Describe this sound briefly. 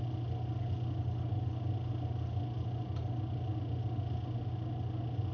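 Kenmore 80 Series direct-drive top-loading washing machine in spin, its motor humming steadily as the basket of towels spins out the wash water. The machine went into spin when it was meant to drain in neutral.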